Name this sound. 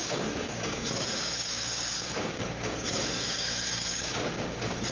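factory machine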